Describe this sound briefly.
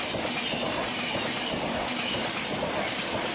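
Express passenger train led by a WDP-4D diesel locomotive passing at speed.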